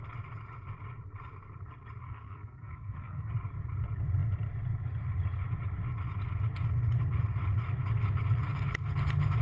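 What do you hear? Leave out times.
Subaru on the move, heard from a camera on its hood: steady engine and road noise.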